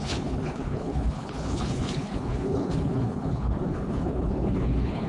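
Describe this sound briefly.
Handling sounds of gloved hands fitting a fuel filter and spring clip onto a chainsaw fuel line: scattered small clicks and rubbing over a low, uneven rumble.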